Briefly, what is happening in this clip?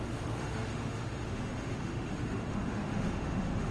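Ferry-harbour ambience: wind buffeting the microphone over a low rumble and the wash of sea water.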